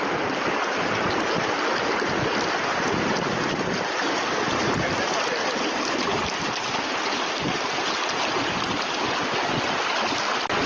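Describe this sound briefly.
Shallow, fast-flowing mountain river rushing steadily over rocks and boulders, with a strong current.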